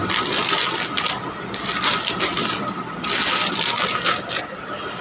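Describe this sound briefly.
Plastic garment bags crinkling in three bursts as packaged clothes are handled.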